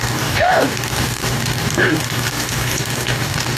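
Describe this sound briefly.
Noodles sizzling and crackling in a hot skillet as spicy garlic sauce goes in.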